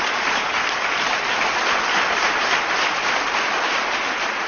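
Concert audience applauding, a steady patter of many hands that starts to fade near the end.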